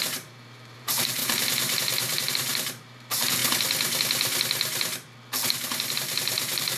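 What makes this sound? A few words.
teletype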